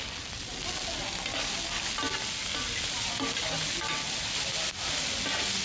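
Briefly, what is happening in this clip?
Mussels and bean sprouts sizzling in oil on a wide, flat steel pan, with metal spatulas scraping and clacking against the pan many times as the food is stirred and turned.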